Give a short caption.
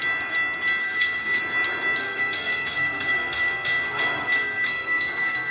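Railroad crossing warning bell ringing in a rapid, regular pulse while the crossing gates lower and stay down.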